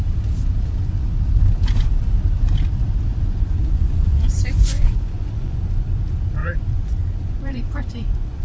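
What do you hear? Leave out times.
Car cabin noise while driving: a steady low engine and tyre rumble.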